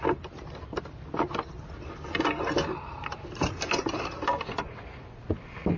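Irregular handling noise: clicks, knocks and rustling as a caught bass is held and a wooden fish-measuring board is picked up. The loudest is a sharp knock with a brief ring near the end.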